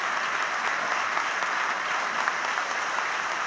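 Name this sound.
applause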